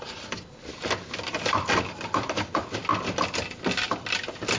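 Light clicking and rattling of the plastic lower wash arm assembly of a GE dishwasher as it is turned by hand and unthreaded from the pump connector: a quick run of faint clicks starting about a second in.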